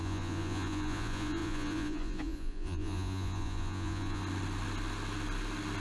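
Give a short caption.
John Deere 7530 Premium tractor's six-cylinder diesel running under way, heard close up over the bonnet.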